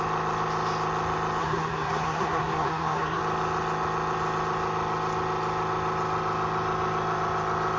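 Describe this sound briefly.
Pressure washer spraying a jet of water against a truck's chassis: a steady hiss over a continuous machine drone.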